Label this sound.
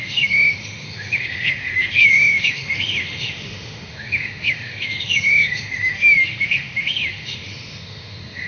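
bird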